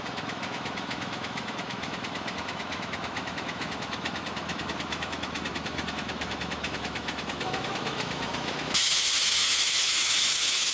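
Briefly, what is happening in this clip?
Small wood-fired live steam locomotives (2.5-inch scale on 7.5-inch gauge track) running, with steam hissing at times.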